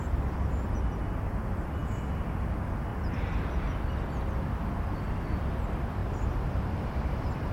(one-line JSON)
{"title": "Sint Barbara, Binckhorst, The Netherlands - weiland bij begraafplaats", "date": "2012-02-28 11:56:00", "description": "meadow by graveyard. Birds. Distant trucks, machines, trains... Soundfield Mic (ORTF decode from Bformat) Binckhorst Mapping Project", "latitude": "52.07", "longitude": "4.34", "timezone": "Europe/Amsterdam"}